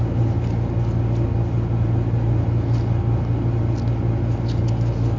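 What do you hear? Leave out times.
Steady low machine hum in a small room.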